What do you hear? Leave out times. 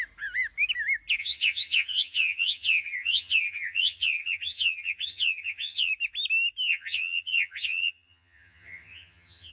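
Hwamei (Chinese hwamei) singing: a fast run of short notes.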